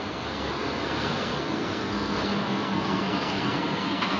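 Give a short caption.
Street traffic, with a large motor vehicle passing.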